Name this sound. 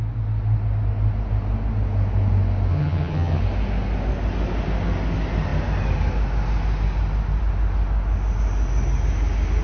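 vehicle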